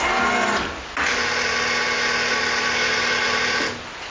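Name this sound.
electric motor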